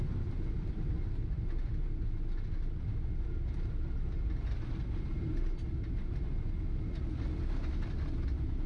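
Cabin noise of a Boeing 777-300 rolling along the runway after landing: a steady low rumble of engines and wheels on the tarmac, heard from inside the cabin, with a few faint clicks.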